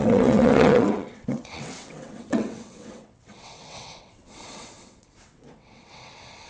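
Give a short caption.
Rip hand saw cutting a wooden board along the grain.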